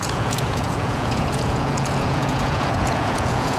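Road traffic: a motor vehicle's engine hum and tyre noise, growing a little louder near the end as it draws closer.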